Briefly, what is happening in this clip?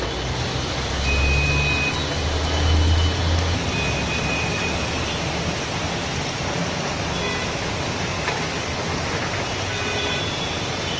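Heavy monsoon rain falling steadily, a continuous even hiss.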